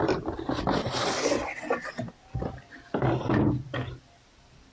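Cardboard packaging being handled: scraping and rustling as a box is slid out of a carton, then a few knocks and a louder thump about three and a half seconds in as a cardboard box is set down on the table.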